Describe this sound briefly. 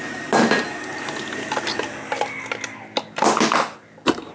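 Metal clinks and knocks as an engine's oil sump pan is worked loose and handled, many sharp strikes in quick succession.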